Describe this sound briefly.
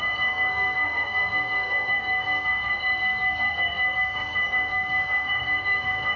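Railway crossing warning bells ringing in a fast, even rhythm.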